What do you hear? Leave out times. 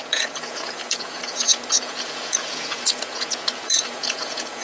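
Eating at a table: metal cutlery clicking and scraping on a plate at irregular intervals, with chewing, over a steady low hum.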